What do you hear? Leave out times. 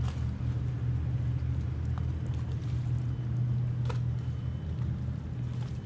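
Steady low drone of a boat's diesel engine running, with a few faint clicks now and then.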